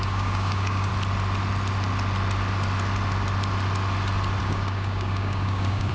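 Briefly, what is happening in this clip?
John Deere 4640 tractor's 7.6-litre turbocharged six-cylinder diesel running steadily under load while pulling a PTO-driven manure spreader that is throwing out manure.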